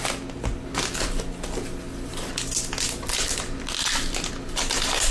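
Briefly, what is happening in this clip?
Trading-card pack wrappers crinkling and tearing in irregular bursts as sports card packs are opened and handled.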